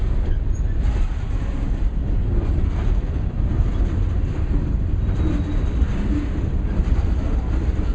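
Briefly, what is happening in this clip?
Freight cars (covered hoppers and boxcars) rolling slowly past: a steady low rumble of steel wheels on the rails, with scattered clicks and brief wheel squeals.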